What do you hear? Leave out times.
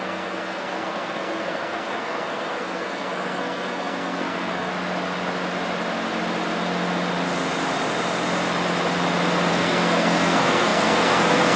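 Diesel multiple unit engines running at a station.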